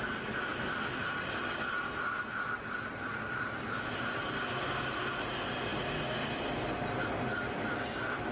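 Metal lathe turning an engine crankshaft, the cutting tool taking a cut on a spinning journal: a steady high metallic whine over the machine's running noise.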